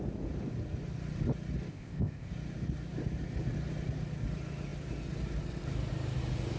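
A road vehicle's engine running steadily, with a couple of short knocks about one and a half and two and a half seconds in.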